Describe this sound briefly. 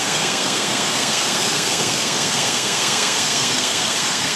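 A steady, even hiss with no distinct calls, knocks or other events.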